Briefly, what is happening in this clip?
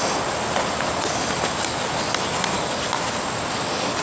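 A steady high-pitched insect trill, with a scatter of sharp clicks and knocks from digging in rocky soil.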